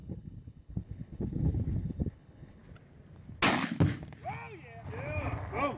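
A 7mm-08 rifle shot followed about a third of a second later by the boom of a Tannerite target exploding, a little past halfway through. A person's voice follows, rising and falling in whoops or laughter.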